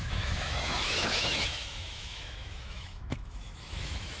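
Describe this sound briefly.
An Arrma RC truck runs hard over loose dirt.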